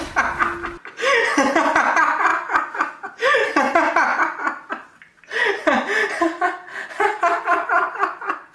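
A man laughing hard in three long bouts with short breaks between, fading out near the end.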